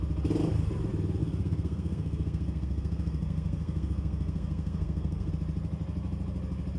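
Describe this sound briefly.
Suzuki Gixxer SF 155's single-cylinder engine being started: a few faint clicks.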